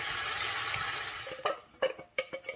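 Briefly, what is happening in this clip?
A wooden spatula clicks and scrapes against a nonstick frying pan while sliced garlic fries quietly in oil.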